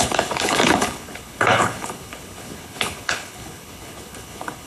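Plastic feed-sack material crinkling and rustling as it is handled and folded: a dense run of crackles in the first second, a short rustle a little later, then a few separate clicks.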